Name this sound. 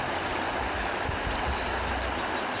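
outdoor ambience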